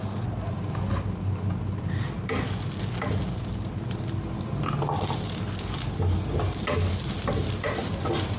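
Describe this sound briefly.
Wooden spatula stirring and scraping grated coconut in a frying pan, with irregular taps and scrapes against the pan over a faint sizzle as the coconut dry-roasts toward brown.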